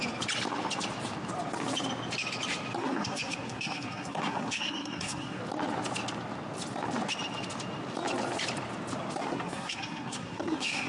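A tennis ball being bounced on a hard court in a serving routine, sharp knocks about once a second, with short squeaks of tennis shoes on the court between them. Crowd applause dies away at the very start.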